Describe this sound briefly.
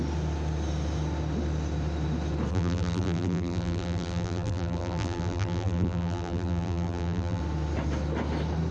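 Hitachi excavator's diesel engine running steadily at working revs, heard close from the machine, with a few short knocks.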